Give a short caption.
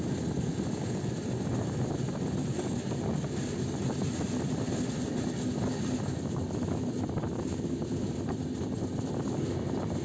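Passenger train in motion: a steady, loud running noise of wheels and coach with a low hum underneath.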